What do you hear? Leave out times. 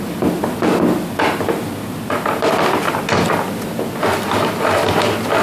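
Plastic filament spool being handled and turned on its side holder on a 3D printer's clear plastic case: irregular knocks, clicks and scrapes of plastic on plastic.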